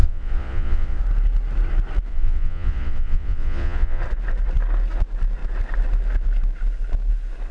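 Mountain bike descending a dry dirt trail at speed: a steady rush of tyres on dirt under heavy wind buffeting on a helmet-mounted camera's microphone, with frequent small clicks and rattles from the bike and loose stones.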